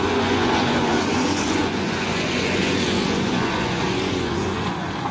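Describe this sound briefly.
A pack of street stock race cars running at racing speed around a short oval.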